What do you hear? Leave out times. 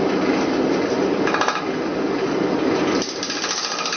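A gouge cutting into a spinning oak blank on a wood lathe, making a continuous rough hiss. The cut breaks off briefly several times when the tool comes away from the wood.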